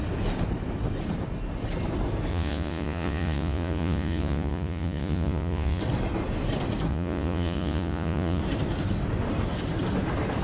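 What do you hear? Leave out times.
Double-stack intermodal freight train rolling steadily past: a continuous rumble of steel wheels on rail, with irregular clicks as the wheels cross rail joints and a few brief, faint wheel squeals.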